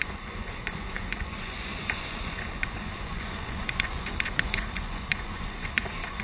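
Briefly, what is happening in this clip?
Longboard wheels rolling fast on asphalt: a steady rumbling rush.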